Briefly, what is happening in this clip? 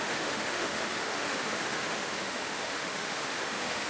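Heavy rain falling steadily, with runoff pouring off the roof eaves onto the muddy ground.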